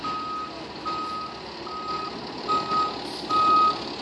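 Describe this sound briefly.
FDNY fire engine backing into its firehouse.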